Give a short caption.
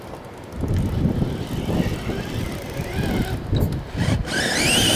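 Electric motor and drivetrain of a radio-controlled rock crawler whining in bursts as it is throttled on and off, the pitch rising and falling, with scattered knocks.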